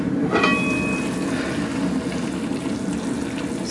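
Curry goat simmering in a large aluminium stockpot, a steady bubbling hiss. A short metallic ring sounds about half a second in as the lid is gripped and moved.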